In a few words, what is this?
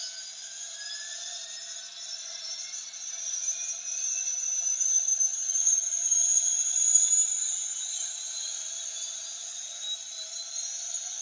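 DC motor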